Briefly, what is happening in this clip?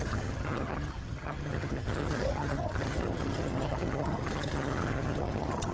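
Wind rushing over the microphone of a camera carried on a mountain bike ride, with knocks and rattles from the bike over rough ground.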